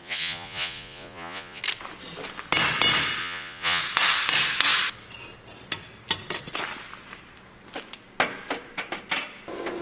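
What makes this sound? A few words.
band saw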